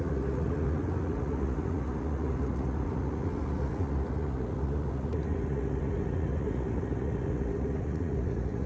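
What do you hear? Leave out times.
Jet airliner cabin noise in flight: the steady, deep rumble of the engines and the airflow, heard from a window seat inside the cabin.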